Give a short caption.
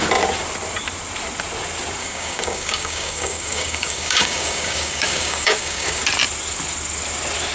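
Scattered metal clinks and taps of a socket wrench and extension being worked on the bolts of a small engine.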